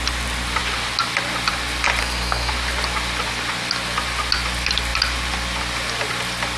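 Scattered small, sharp clicks and taps of hand work on an oscilloscope's front-panel attenuator as knobs are fitted and turned, over a steady low hum and hiss.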